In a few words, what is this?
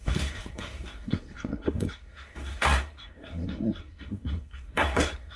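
dog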